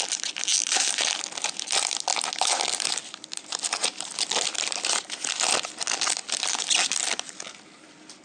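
Plastic wrapper of a trading-card booster pack crinkling as it is torn open and handled. It is a dense run of crackles and rustles that dies down about seven seconds in.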